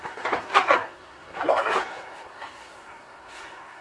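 Plastic and paper packaging rustling and crinkling as a robot mop's charging base is pulled out of its box, in two bursts within the first two seconds.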